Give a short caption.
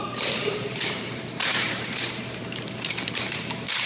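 Rifle drill by a ceremonial guard drill team: an irregular series of sharp slaps and clacks as hands strike the rifles and the rifles are snapped through movements.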